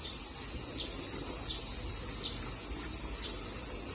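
Steady high-pitched trilling of insects, a continuous summer chorus with no breaks.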